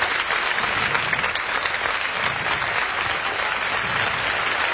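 A large crowd applauding, dense and steady clapping.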